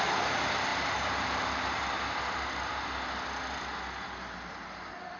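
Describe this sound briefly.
SNCF X 73500 diesel railcar moving off down the line.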